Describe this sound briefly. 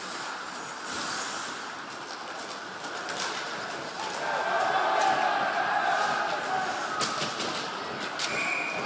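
Ice hockey being played in an ice hall.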